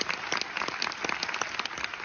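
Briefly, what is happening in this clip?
Large audience applauding in an auditorium.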